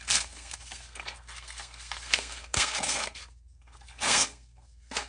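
Rough Ryder Tadpole's small pocketknife blade slicing and tearing through a sheet of notebook paper in several short rasping strokes, with the paper rustling as it is handled. The blade is sharp but struggles to start the cut.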